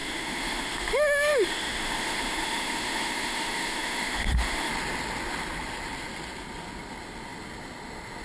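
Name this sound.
surf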